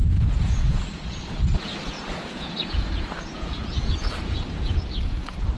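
Wind buffeting the microphone in low rumbling gusts, strongest at the very start, while small birds chirp faintly in short high calls throughout.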